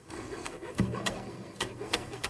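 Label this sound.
kitchen utensils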